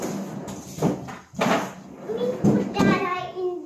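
A wooden spoon stirring stiff biscuit dough in a stainless steel mixing bowl, scraping round the metal and knocking against it several times, with a small child's voice in the second half.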